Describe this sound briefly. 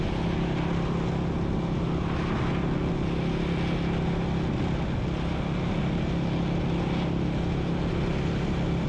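Motorcycle engine running steadily while riding.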